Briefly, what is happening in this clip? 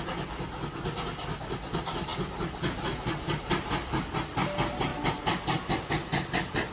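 Steam locomotive 3801 working through the station.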